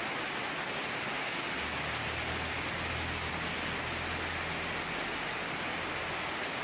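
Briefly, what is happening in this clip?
Heavy rain pouring down steadily on a road.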